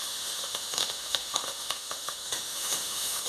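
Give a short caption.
Sliced onions and green chillies hit hot oil in a pressure cooker and sizzle steadily, starting all at once as they go in, while being stirred around the pot.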